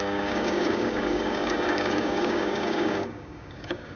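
Mini lathe spindle running at low speed with a steady gear whine, turning the chucked M16 bolt to run a plastic nut onto its thread. It stops abruptly a little over three seconds in.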